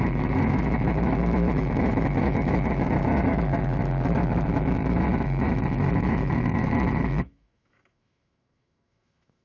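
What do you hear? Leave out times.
Factory subwoofer of a 2011 Audi S4 blasting at full power with the volume only one notch above zero, a loud, dense sound heaviest in the low end.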